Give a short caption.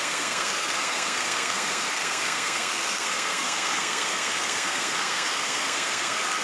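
Heavy tropical downpour falling steadily, with runoff pouring off a roof edge onto a flooded pavement.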